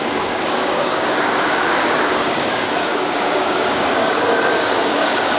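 Road traffic going past, a steady rush of noise that swells a little through the middle.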